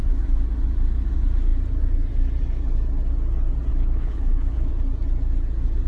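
A van's engine running, heard from inside the cab as a steady low rumble.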